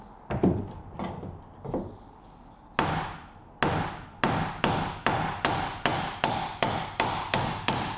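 Hammer blows on wood: a few spaced knocks, then a steady run of blows at about two and a half a second from about three and a half seconds in.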